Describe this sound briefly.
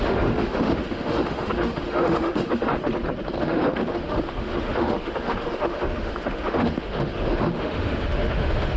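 Mountain bike running fast down a loose, rocky trail: a steady crackle and rattle of tyres crunching over gravel and the bike jolting over rough ground.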